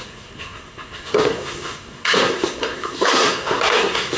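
German Shepherd puppy nosing and pawing at a dog puzzle toy, its blocks clacking and sliding on the board. There are short clattering bursts after a quiet first second, coming more often from about two seconds in.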